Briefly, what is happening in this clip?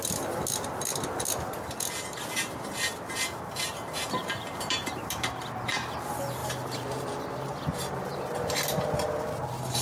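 Ratchet wrench clicking in quick, even strokes as the oxygen sensor is screwed into a stainless exhaust header.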